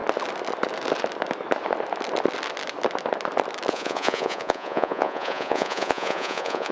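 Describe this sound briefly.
Fireworks and firecrackers going off all around in a dense, unbroken crackle of bangs and pops.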